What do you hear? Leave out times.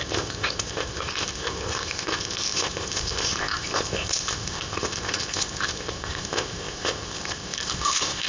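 Close-miked chewing of spicy papaya salad with raw vegetables: irregular crisp crunches and wet chewing.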